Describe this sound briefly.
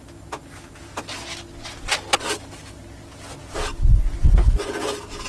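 Lid slid off a pine wooden box and foam trays of model-engine parts slid out and set down on a bench: wood rubbing on wood.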